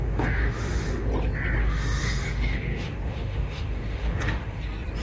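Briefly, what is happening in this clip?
Crows cawing again and again, short harsh calls scattered through, over a steady low rumble.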